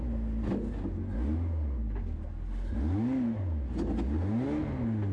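Ariel Nomad off-roader's engine revving up and falling back again and again, about every second and a half, as the car struggles to climb out of a deep hole on a slope after stalling.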